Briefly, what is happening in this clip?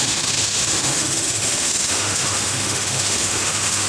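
Leafy-vegetable packaging machine running: a steady rushing hiss over a low hum, with occasional light clicks.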